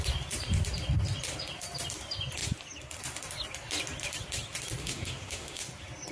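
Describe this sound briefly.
A wood campfire crackling, with frequent sharp pops and snaps of burning logs.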